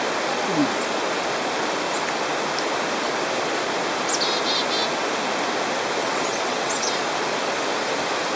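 Steady outdoor background hiss, with a few short high bird chirps about halfway through and another pair a couple of seconds later.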